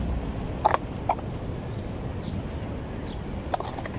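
Mountain bike rolling over paving tiles: a steady low rumble of tyres and wind on the microphone, with a few short sharp ticks about a second in and near the end.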